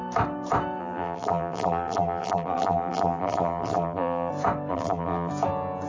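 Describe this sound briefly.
Chef's knife slicing garlic cloves on a wooden cutting board, each stroke a sharp knock of the blade on the board.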